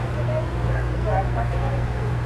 Soundscapes > Urban
Ferry between Dauphin Island and Fort Morgan, Alabama. Summer late afternoon, engines, passengers, seagulls, wind.